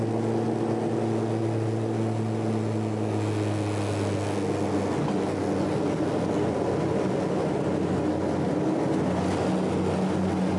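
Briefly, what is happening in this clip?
Turboprop engines and propeller heard from inside the passenger cabin.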